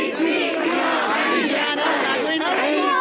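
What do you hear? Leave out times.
A protest crowd shouting slogans.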